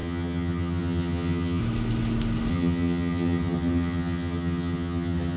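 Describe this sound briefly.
Combine harvester running steadily while harvesting, heard from inside the cab: a constant engine and machinery drone with a deep hum and a faint high whine.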